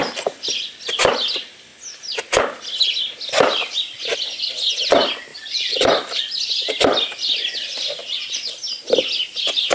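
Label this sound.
frying food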